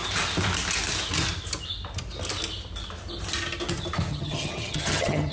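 Indian ringneck parrot moving about right at the microphone: irregular taps, clicks and rustles from its beak, feet and feathers.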